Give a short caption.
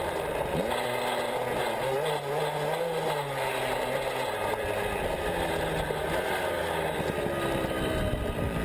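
49cc Suzuki mini-cross bike's small two-stroke engine revving up and down repeatedly as it is ridden over dirt.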